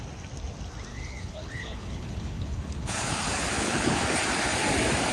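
Sea surf washing onto a sandy beach, with wind buffeting the microphone. The wash is soft at first and turns abruptly louder and fuller about three seconds in.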